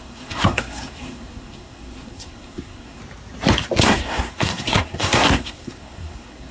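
A dog rummaging through a canvas bag of plush toys, rustling the fabric and jostling the toys. There is a short rustle near the start, then a cluster of scratchy rustles in the middle of the clip.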